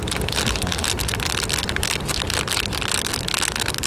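Makchang (grilled intestines) frying in a pan, sizzling with dense, continuous crackling.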